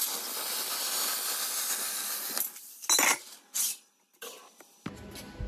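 A hand cutter scraped along thin sheet metal, a steady scratching for about three seconds as the sheet is scored. Then the metal clanks sharply twice and rattles as the cut panel is lifted and handled.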